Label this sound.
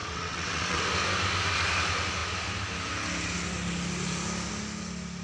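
vehicle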